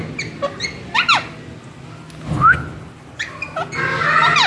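Pet rose-ringed parakeet calling in short whistled, swooping notes: a few about a second in, a single loud rising note near the middle, and a quicker run of chattering notes near the end.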